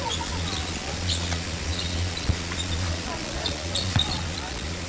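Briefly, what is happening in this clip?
A volleyball being played back and forth.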